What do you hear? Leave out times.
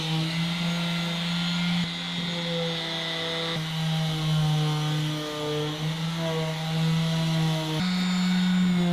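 An electric power tool running steadily under load, a strong motor hum over a hissing cutting or sanding noise. The hum's pitch steps slightly up or down a few times.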